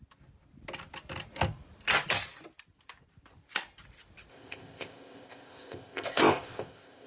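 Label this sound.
brad nailer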